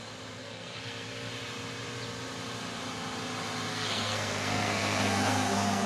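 Engine of a heavily loaded small pickup truck running at steady revs as it drives up and passes close by, growing steadily louder and loudest as it goes past near the end.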